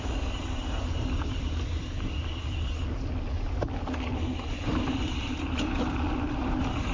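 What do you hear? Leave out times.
Mountain bike riding on a dirt trail heard from a bike- or rider-mounted action camera: steady wind buffeting on the microphone over the rumble and hum of the tyres rolling along the trail.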